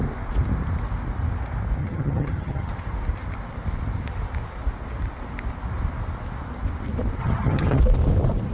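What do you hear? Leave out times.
Wind buffeting a phone microphone, a continuous uneven rumble, with the repeated thud of running footsteps on pavement.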